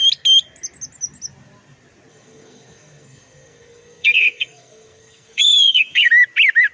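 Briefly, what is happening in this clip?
Orange-headed thrush (anis merah) singing in separate loud phrases.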